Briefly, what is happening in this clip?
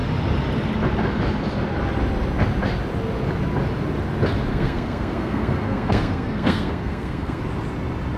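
Tram running on street track.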